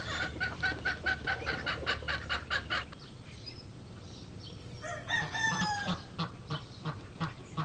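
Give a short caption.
Birds calling.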